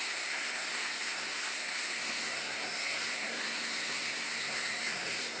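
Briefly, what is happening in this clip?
Steam-hauled passenger train heard from a carriage window.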